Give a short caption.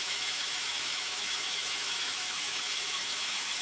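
A180 corn mill driven by a 2.2 kW electric motor, running under load with its pair of grinding plates cracking corn kernels into grits. It makes an even, dense grinding hiss with a faint hum beneath and no breaks.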